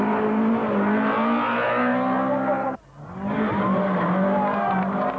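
Rally car engines running hard on a gravel stage, the engine note holding high and shifting in steps. About three seconds in the sound cuts off briefly, and a second car's engine comes in.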